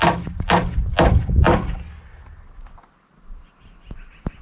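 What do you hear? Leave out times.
Hammer driving nails into wood framing lumber.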